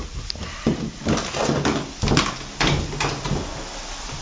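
A run of irregular knocks and clatters, about half a dozen over two or three seconds, from things being handled and moved on a dusty building-site floor.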